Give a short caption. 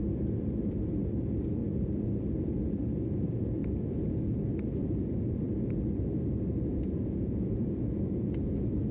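Steady cabin noise of a jet airliner in flight after take-off, engines and airflow heard from a window seat over the wing: a loud, even, low rumble with a faint steady hum.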